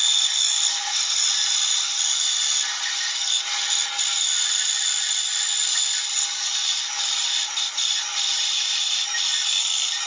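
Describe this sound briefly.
Delta benchtop band saw running, its blade cutting a curve through a thick wooden board: a steady, high-pitched whir.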